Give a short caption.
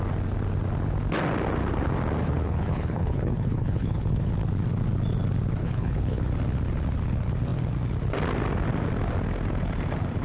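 Archival 1944 street-fighting recording.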